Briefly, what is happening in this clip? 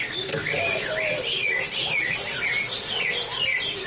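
Small birds chirping in a rapid, continuous series of short chirps.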